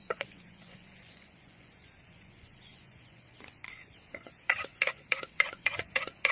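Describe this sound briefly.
Wooden pestle pounding a paste in a clay mortar.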